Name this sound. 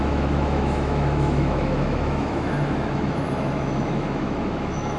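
bus engine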